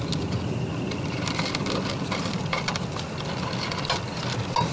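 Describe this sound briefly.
Whitetail deer crunching and nibbling feed from a tray feeder: a steady run of small crackling clicks.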